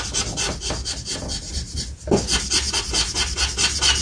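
Professional art marker rubbing back and forth on paper in quick, even strokes as an area is coloured in. There is a brief pause about two seconds in, then a short soft thud as the strokes resume.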